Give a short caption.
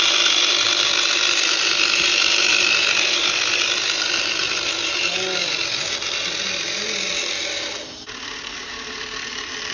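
A 1:18-scale six-wheel RC truck's electric motor and gearbox whining steadily as it drives over loose gravel.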